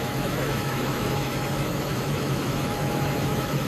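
Steady, even noise of a workshop room, with no distinct event standing out. The sound cuts out completely for an instant near the end.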